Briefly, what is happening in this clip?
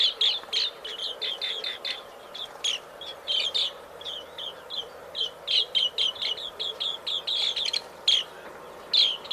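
Green bee-eaters calling.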